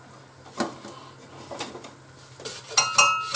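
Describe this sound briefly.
Light clicks and taps as the scroll saw's blade clamp and tension are handled.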